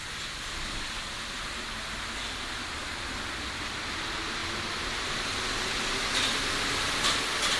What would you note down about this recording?
Binaural recording of a metro ride trip above ground with line 6 from Cambronne to Bir Hakeim. Recorded with Soundman OKM on Sony PCM D100